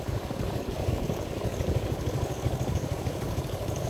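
Motorbikes running as they ride along slowly: a steady low engine rumble, uneven and choppy in the bass.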